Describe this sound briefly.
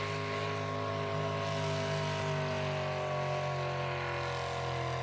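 Pulling truck's engine running hard through open exhaust stacks as it drags a weight-transfer sled, its pitch sagging slowly as the sled loads it down.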